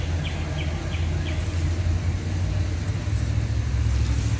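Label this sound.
bird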